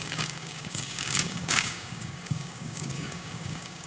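Thin Bible pages being turned by hand: a few short paper rustles, the loudest just before the middle, over a low steady room hum.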